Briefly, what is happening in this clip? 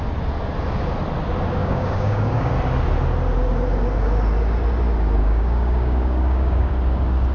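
Road noise of a car driving in city traffic: a steady tyre and engine rumble, swelling now and then as other vehicles pass.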